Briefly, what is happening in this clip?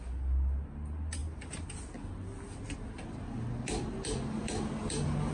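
Click-type torque wrench set to 80 ft-lb tightening a car's lug nuts.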